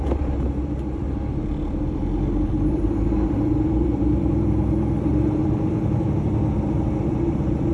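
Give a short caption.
Truck engine running steadily under way, a constant low rumble with a few light clicks here and there.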